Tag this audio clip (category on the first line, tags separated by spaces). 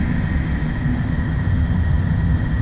Soundscapes > Nature
raspberry-pi field-recording weather-data phenological-recording modified-soundscape alice-holt-forest sound-installation artistic-intervention data-to-sound soundscape nature Dendrophone natural-soundscape